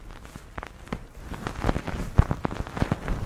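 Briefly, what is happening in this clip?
Foam squished and rubbed by hand right at the microphone.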